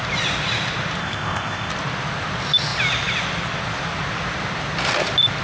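Steady low rumble of outdoor background noise, with a few faint high chirps and one short click about five seconds in.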